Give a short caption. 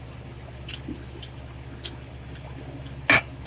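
Metal spoons and forks clinking and knocking against dinner plates.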